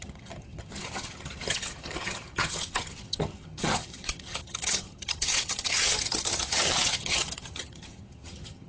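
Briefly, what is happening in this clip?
Plastic shrink wrap crinkling and tearing as it is ripped off a sealed trading-card box.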